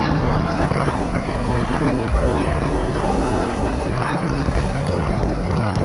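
Wind buffeting the microphone of a moving handheld camera: a steady, fluttering low rumble.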